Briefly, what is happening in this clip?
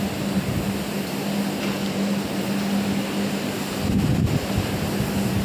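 Single-disc rotary floor scrubber with a shampoo tank running on carpet: a steady motor hum under an even scrubbing noise.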